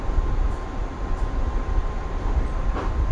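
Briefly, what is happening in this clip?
415-series electric train heard from inside the front car, running with a heavy low rumble as it slows along a station platform.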